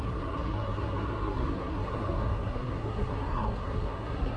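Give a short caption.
Motorcycle engine running while riding, its pitch slowly rising and falling with the revs over a heavy low rumble of wind on the microphone.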